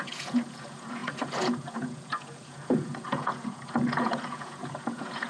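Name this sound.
paddle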